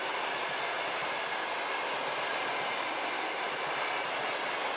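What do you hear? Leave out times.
Passenger train coaches rolling past close by at speed: a steady rumble of steel wheels on the rails.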